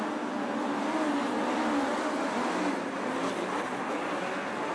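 Several open-wheel dirt-track race cars' engines running hard together, their overlapping pitches rising and falling as the pack races through a turn.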